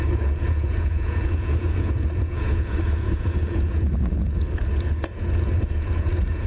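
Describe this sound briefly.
Heavy wind rumble on a stem-mounted GoPro's microphone as a road bike descends at high speed: a loud, steady low roar, with a few short knocks along the way.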